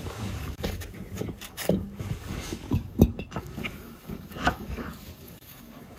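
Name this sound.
knife cutting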